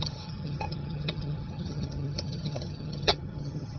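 Road and engine noise inside a moving car's cabin, a steady low rumble, with a brief beep just under a second in and a few light clicks.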